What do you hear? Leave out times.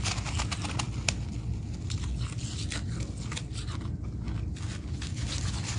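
Fresh freezer frost crunching and crackling in quick, dense clicks as a plastic-gloved hand presses into it and scoops it from a bowl.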